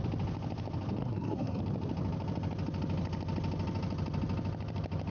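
Fishing boat's engine running steadily under way, a low hum with a fast, even pulse, with water rushing and splashing past the hull.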